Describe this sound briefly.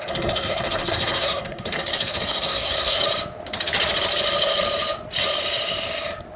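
Wood lathe motor spinning up with a rising whine.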